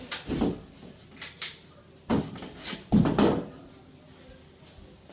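Knocks and thumps of a person climbing on a kitchen chair and pulling the light chain on a Clarkson ceiling fan, the loudest thump about three seconds in. Under them the fan runs on high with a faint steady hum.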